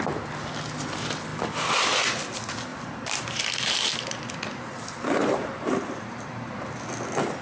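Handling sounds of a silver handbag: irregular rustles of the bag's shiny material and small clicks from its metal clasp and handles as hands work it, in short separate bursts.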